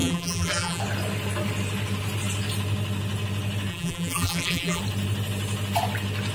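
Water poured from a steel tumbler into a pressure cooker of milk, a soft steady trickle, with a few light clinks of the steel cup against the cooker, two of them about four seconds in.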